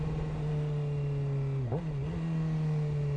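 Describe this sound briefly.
Suzuki GSX-R 600 inline-four sportbike engine slowing on engine braking, its pitch falling steadily.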